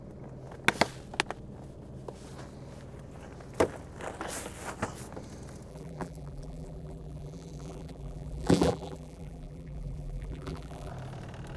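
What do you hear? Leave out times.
Small boat outboard motor running steadily at trolling speed.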